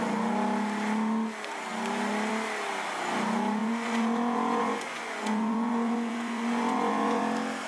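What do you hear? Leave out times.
Volkswagen VR6 engine revved hard in a burnout.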